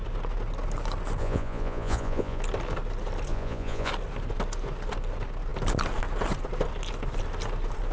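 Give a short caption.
A plastic spoon scraping and clicking against a foam takeout container as a man eats fried rice, over a steady patter of rain on the car.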